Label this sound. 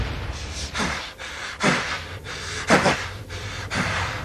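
panting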